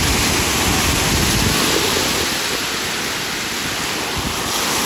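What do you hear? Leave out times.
Beach ambience: a steady wash of sea surf with wind buffeting the microphone in uneven low gusts.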